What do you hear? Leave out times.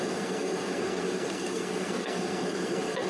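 Computer keyboard keys tapped in two short runs, with a few single sharp clicks spread through, over a steady machine hum.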